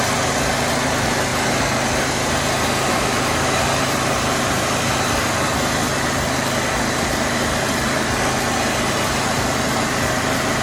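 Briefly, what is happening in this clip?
Grillo Climber 7.18 ride-on mower's engine running steadily under load as the machine climbs a steep slope.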